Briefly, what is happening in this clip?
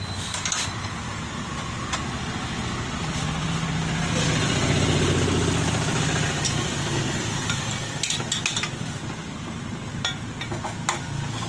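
Occasional metal clicks and knocks as a motorcycle rear wheel is fitted back onto its axle, over a steady background of a running engine.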